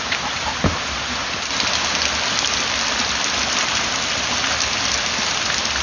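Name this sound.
waterfall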